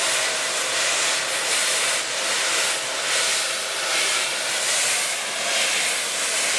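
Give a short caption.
LNER B1 steam locomotive 61306 Mayflower standing with steam blowing off, a loud steady hiss.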